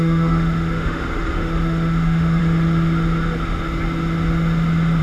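Steady drone of a Short Skyvan's twin turboprop engines and propellers heard from inside the cabin, a constant low hum under rushing air noise from the open rear door.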